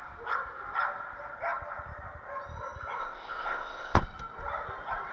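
Dogs at a flyball race barking and yipping over and over, a call every half second or so, with one sharp knock about three-quarters of the way through.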